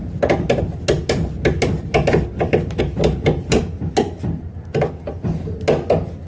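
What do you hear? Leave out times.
Scissor jack being cranked up with its hook-ended crank rod to lift the car.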